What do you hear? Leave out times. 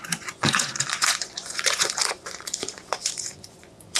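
Plastic packaging crinkling in irregular bursts as small game pieces are handled.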